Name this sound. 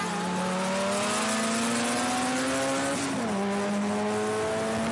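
car engine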